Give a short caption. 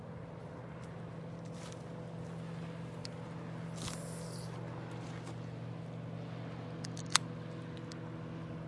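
Vehicle engine idling steadily.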